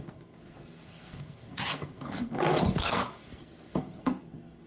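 Portable blender bottle being handled and picked up: a few short rustling, scraping noises, the loudest about three seconds in, then two sharp clicks about a second later.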